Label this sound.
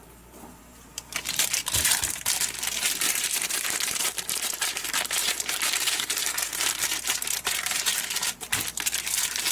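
plastic bag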